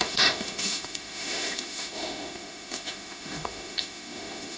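A single sharp knock about half a second in, then faint, scattered crackling: vinegar fizzing as it reacts with baking soda dissolved in water, giving off carbon dioxide bubbles.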